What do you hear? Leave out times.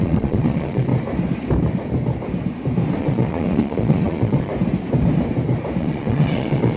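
Express train coaches passing at speed close by, a dense rattle and clatter of wheels over the rails with some wheel squeal.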